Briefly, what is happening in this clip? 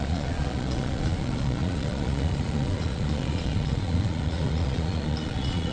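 Metal spatula scraping and tapping on a large iron tawa as mutton liver fries on it.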